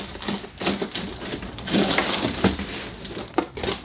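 A cardboard box being opened: a utility knife cutting along the packing tape, with cardboard scraping and handling noise and a few sharp knocks.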